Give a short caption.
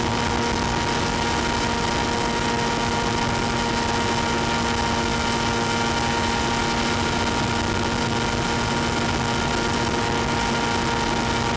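Electric motor and propeller of an FPV model airplane running steadily in flight, a constant whine over rushing air noise.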